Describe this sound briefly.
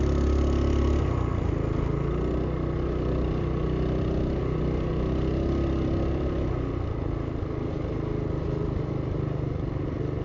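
Duromax 212cc single-cylinder four-stroke engine of a mini bike, running on propane under way. Its speed rises and falls several times as the throttle is opened and eased off.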